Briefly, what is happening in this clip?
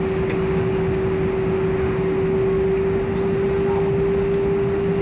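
Airliner cabin air-conditioning noise, a steady even hiss, with a single steady humming tone held unchanged throughout.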